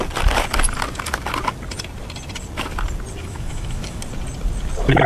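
Scattered light clicks and knocks of small objects being handled, then a person's voice briefly near the end.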